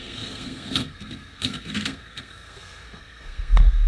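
Light plastic clicks and rattles from a K'nex roller coaster model as a train is moved by hand on the track, followed by a low thump about three and a half seconds in.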